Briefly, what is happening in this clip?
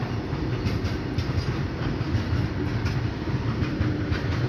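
Covered goods wagons of a long Indian Railways python freight train rolling past close by: a steady rumble of wheels on rail with clattering over the rail joints.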